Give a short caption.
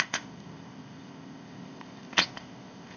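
A few short, sharp small clicks, mostly in pairs: fingers handling the LCD controller panel and its board.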